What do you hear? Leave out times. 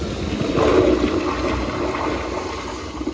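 A 1930s Standard Monaco vented side-spud toilet flushed by its flushometer valve.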